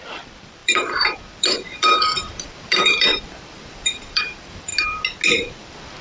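Metal serving spoon and fork clinking against a porcelain bowl and stemmed cocktail glasses while asparagus pieces are portioned: a quick series of sharp, ringing clinks, some in close pairs, with a few more near the end.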